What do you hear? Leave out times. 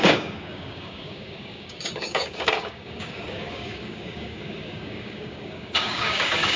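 Workshop noise.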